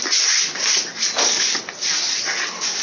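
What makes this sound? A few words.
handling noise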